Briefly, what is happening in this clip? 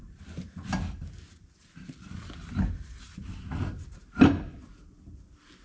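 A car wheel and tyre being handled and fitted onto a rear axle hub.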